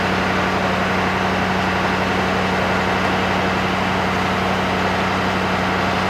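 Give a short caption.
Vehicle engine idling steadily, a constant low hum, at an emergency scene where fire and police vehicles stand by.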